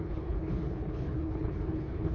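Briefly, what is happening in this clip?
Steady low rumble with a constant hum: the background noise of an indoor shooting range, such as its ventilation, with no shots fired.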